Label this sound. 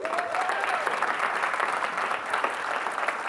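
audience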